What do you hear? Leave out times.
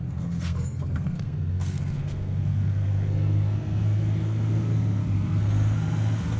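A motor vehicle passes close by.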